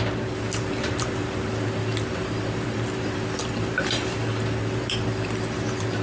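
Close-up eating of loaded tortilla-chip nachos: quiet chewing, with scattered sharp crackles of chips being bitten and picked off the plate. A faint steady hum runs underneath.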